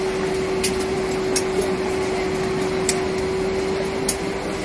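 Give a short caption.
Airbus A320 cabin on the ground: steady rush of the air-conditioning with a single even mid-pitched whine held throughout, and a few faint ticks.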